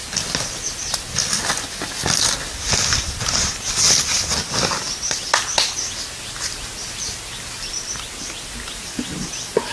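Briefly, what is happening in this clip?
Large banana leaves rustling and flapping as they are handled and laid out, with sharp cracks and knocks at irregular intervals.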